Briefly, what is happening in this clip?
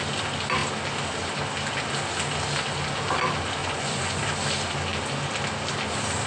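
Food frying with a steady sizzling hiss, with about a dozen sharp clinks and knocks of cooking utensils scattered through it.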